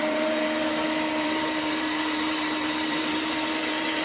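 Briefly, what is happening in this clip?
ŻEFAM DSXB-50 surface planer (jointer) switched on.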